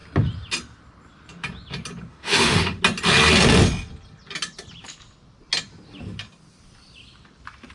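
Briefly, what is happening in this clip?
Ratchet wrench clicking in about seven short bursts as bolts are run into the steel crossbar frame of a dredge's pontoons, with small metal clicks and knocks between the bursts.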